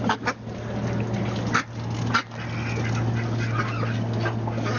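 Ducks quacking while they crowd in to feed, with several sharp clicks in the first half and a steady low hum underneath.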